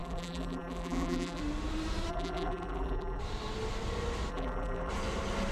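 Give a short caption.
Keihan 1000-series electric commuter train starting off beside the track.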